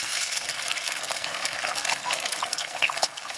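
An egg frying in hot olive oil: a loud sizzle starts suddenly as it goes in, then carries on as a steady hiss with sharp crackles and spits.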